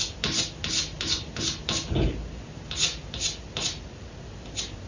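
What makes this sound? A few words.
pastel pencil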